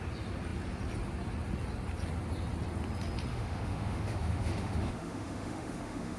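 Steady low outdoor rumble of road traffic, dropping off about four and a half seconds in.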